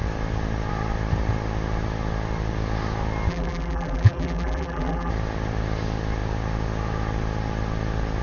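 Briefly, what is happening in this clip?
A steady low hum made of several fixed tones.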